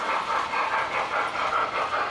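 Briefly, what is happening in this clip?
Model trains running on the layout's track: a steady rattling clatter of wheels rolling over the rails, full of quick fine ticks.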